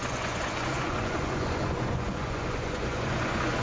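Volvo truck's diesel engine idling steadily close by.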